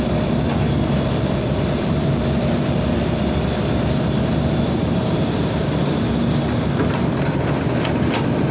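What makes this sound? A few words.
excavator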